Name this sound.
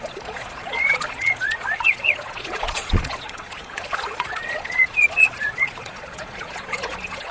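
white-rumped shama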